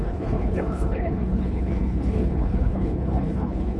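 Steady road and engine noise inside the cabin of a moving passenger van, a low rumble with a steady low hum.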